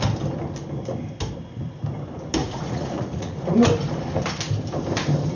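A metal hook knocking and scraping among frozen chunks in a plastic tub: a run of irregular sharp clicks and knocks.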